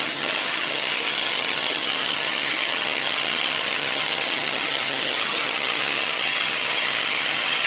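Steady roar of a gas torch flame playing on a hot glass vase, over the constant burner roar of the glassblowing studio's glory hole.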